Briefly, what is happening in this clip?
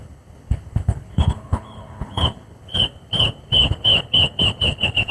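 A bird's call.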